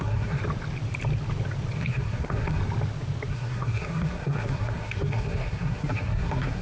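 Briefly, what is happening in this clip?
Kayak being paddled: small irregular splashes and drips of the paddle blades and water lapping at the hull, over a steady low rumble.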